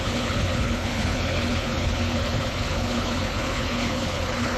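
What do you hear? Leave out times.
Steady low buzzing hum of background noise.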